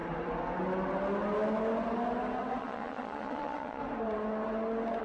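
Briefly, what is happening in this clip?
BMW M6's 5.0-litre V10 exhaust under acceleration, echoing off the tunnel walls.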